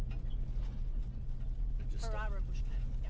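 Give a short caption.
Steady low drone of a 4WD's engine and road noise heard from inside the cabin while driving.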